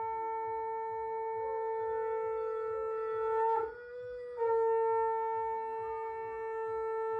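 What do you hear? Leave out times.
Conch shell (shankha) blown in long, loud, steady blasts.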